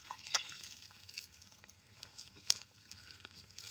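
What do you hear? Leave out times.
Water splashing and dripping in small irregular splashes.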